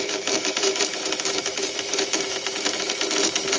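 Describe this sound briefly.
Reefbot automated aquarium water tester's internal motor running steadily during an alkalinity test: a constant mechanical hum with a fine, rapid ticking.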